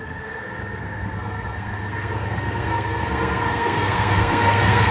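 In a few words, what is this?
diesel locomotive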